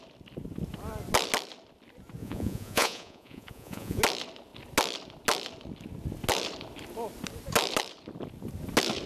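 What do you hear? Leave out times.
Gunfire from several shooters firing together: about twenty sharp shots at irregular spacing, some in quick pairs, each with a short ring-out.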